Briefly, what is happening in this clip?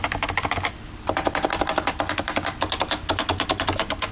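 Fast, continuous typing on a Cooler Master CMStorm Novatouch TKL keyboard with Topre hybrid switches (a spring under a rubber dome) and ABS keycaps: a dense stream of key clacks with a few short pauses. It is a pretty quiet keyboard.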